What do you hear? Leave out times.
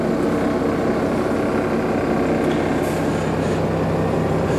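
Iveco Eurocargo 180E24 truck's six-cylinder diesel idling steadily, heard from inside the cab.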